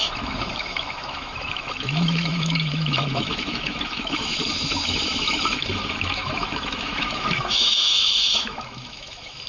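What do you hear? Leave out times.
Underwater sound of scuba breathing through a regulator.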